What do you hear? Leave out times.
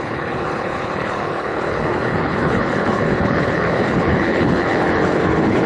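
Motorcycle engine running while riding, with road and wind rumble, picked up by a helmet-mounted external mic.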